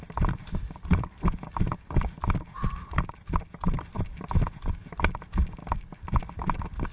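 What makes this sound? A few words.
footsteps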